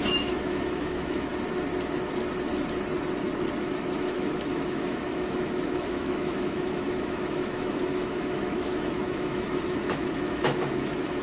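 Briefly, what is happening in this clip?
Egg omelette frying in a nonstick pan with a steady sizzle over a low hum, with a few sharp clicks and scrapes of a fork and spatula against the pan.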